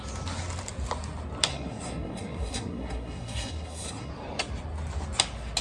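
Irregular light clicks and ticks, about one or two a second, over a steady low hum.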